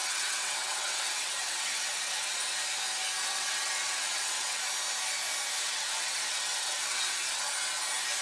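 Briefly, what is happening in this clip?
Corded hot air styling brush blowing steadily at an even level while it is twirled through a beard.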